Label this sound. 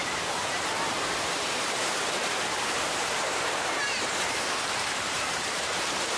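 ocean waves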